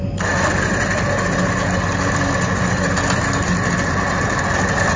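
A vehicle engine idling steadily, with an even hum that does not change.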